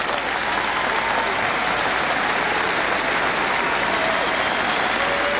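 Large audience applauding steadily, a dense, sustained wave of clapping.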